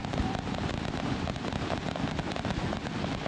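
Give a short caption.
Aerial fireworks bursting in a rapid, unbroken string of bangs and crackles.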